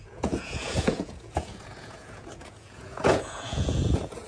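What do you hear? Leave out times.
Boxes being handled and shifted about: irregular knocks, thuds and rustling of cardboard.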